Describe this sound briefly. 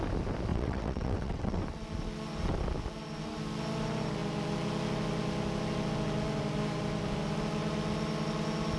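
A drone's propellers and motors whining steadily in flight, mixed with a rushing noise.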